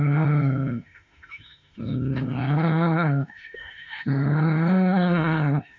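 A dog growling at its own reflection in a mirror, a threat display: three long, drawn-out growls that rise and fall in pitch, with short pauses between them.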